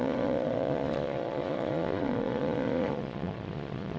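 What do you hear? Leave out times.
BMW M140i's tuned B58 turbocharged straight-six engine, heard from inside the cabin, pulling hard at high revs under acceleration. The engine note climbs steadily and dips briefly several times at gear changes.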